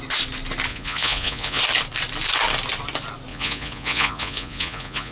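Shiny foil wrapper of a trading card pack being torn open and crinkled by hand, in a run of irregular crackles that thin out over the last couple of seconds.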